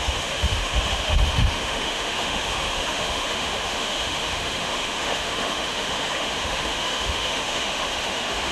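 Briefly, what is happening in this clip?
Aquarium filter running with a steady trickle of water.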